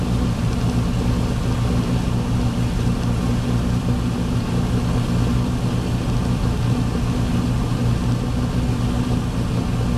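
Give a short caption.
Light single-engine airplane's piston engine and propeller running at low taxi power, heard from inside the cockpit.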